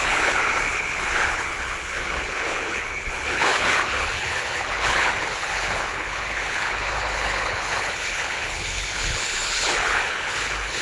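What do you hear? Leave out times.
Garden hose spray nozzle hissing as its shower of water spatters onto broad taro leaves and the ground.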